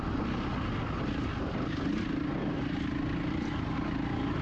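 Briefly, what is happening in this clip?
Enduro motorcycle engine running while ridden off-road.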